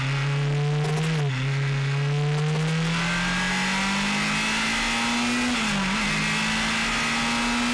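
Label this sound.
race car engine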